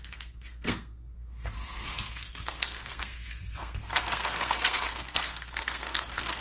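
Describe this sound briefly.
Clear plastic zip bags of kit parts crinkling as they are picked up and handled, on and off with short pauses.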